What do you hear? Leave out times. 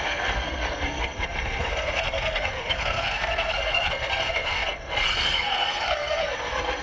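Electric motor and gearbox of a 1/18 Losi Mini Rock Crawler whining as it crawls over rocks, the pitch rising and falling with the throttle.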